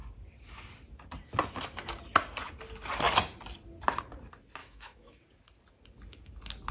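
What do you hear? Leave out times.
Hands handling plastic highlighter pens and clear plastic packaging: irregular clusters of light plastic clicks, taps and rustles, with short pauses between them.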